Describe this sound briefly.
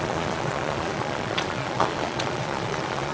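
Food cooking on a kitchen stove: a steady hiss of sizzling and bubbling, with a few light clicks and knocks from utensils scattered through it.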